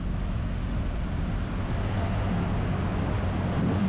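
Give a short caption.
BMW R 1300 GS boxer-twin motorcycle engine running under way, with wind rushing over the microphone.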